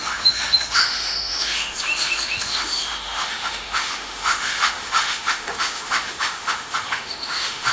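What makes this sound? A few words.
rasping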